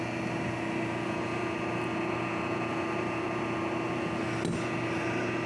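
Steady mechanical background hum with a faint steady tone, like a fan or air handler running in a workshop. One short, sharp click sounds near the end, as a small metal fixture is handled against a steel tube.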